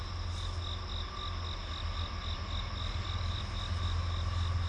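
Low, steady rumble of an approaching diesel freight train, growing slightly louder toward the end, under insects chirping in rapid, even pulses about five times a second.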